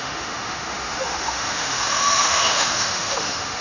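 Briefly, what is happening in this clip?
Electric motor of a radio-controlled motocross bike whining as it runs on pavement.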